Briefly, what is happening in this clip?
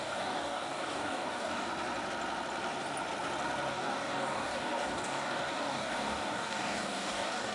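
Bizon Super Z056 combine harvester's diesel engine running steadily as the machine drives along the road.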